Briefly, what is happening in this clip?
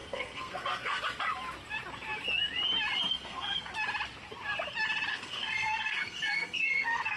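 A flock of chickens and turkeys calling together: continual clucking and chirping calls that overlap throughout.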